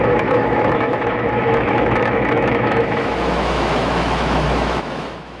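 Fishing trawler's machinery running loudly while the trawl is set: a steady whine over a rushing wash of noise, with a heavier rumble in the later part. It cuts off suddenly near the end.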